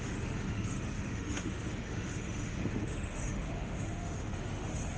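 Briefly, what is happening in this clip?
Heavy trucks and cars passing on a highway.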